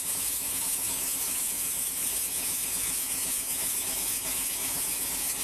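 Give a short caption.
Band sawmill blade ripping through a rengas log as the carriage feeds it past, a steady hissing cut over the low hum of the running saw.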